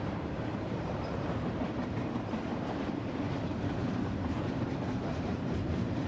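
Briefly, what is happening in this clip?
Intermodal freight train cars rolling past close by. A steady rumble of steel wheels on rail carries a rhythmic clickety-clack of wheels over the rail joints.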